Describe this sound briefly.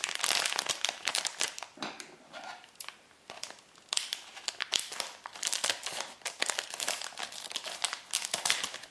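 Plastic candy-kit packaging crinkling and rustling in long bursts as the bag is handled, cut open with scissors and its plastic tray and inner wrappers pulled out.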